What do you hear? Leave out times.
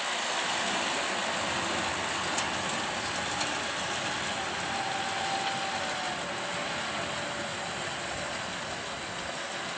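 John Deere tractor's diesel engine running as it pulls a John Deere 592 round baler through the hay, the engine and baler machinery making a steady loud noise that grows gradually fainter as the rig moves away.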